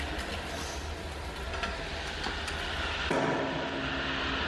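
Stunt scooter wheels rolling on smooth concrete, a steady low rumble with small clicks, and one sharp clack a little over three seconds in as the scooter knocks down against the floor, ringing briefly in the concrete car park.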